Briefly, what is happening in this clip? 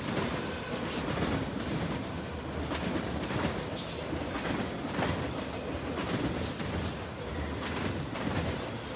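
Autorack freight cars rolling past close by: a steady loud rumble and rattle of steel wheels on rail with frequent clicks, and now and then a faint wheel squeal.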